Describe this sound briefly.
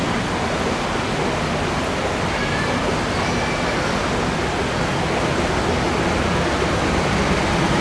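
Approaching diesel-electric locomotive hauling a passenger train, heard as a steady rushing noise that grows slowly louder.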